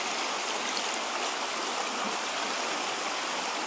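Shallow, stony river running over a riffle: a steady rush of water.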